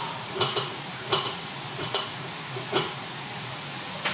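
Knife knocking on a cutting board as a garlic clove is peeled and cut, a series of irregular sharp taps. Behind it, the steady sizzle of onions frying in olive oil in a pan.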